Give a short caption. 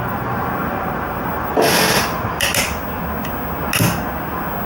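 A handful of sharp clicks from switches and controls on a video mixer being worked by hand, some in quick pairs, over faint background hiss.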